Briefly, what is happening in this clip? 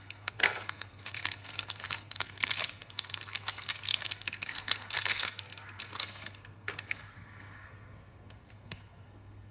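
Packaging of a disposable vape being torn open and crinkled by hand.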